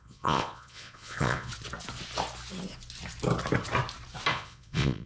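A dog making short vocal sounds, about six spread irregularly over a few seconds.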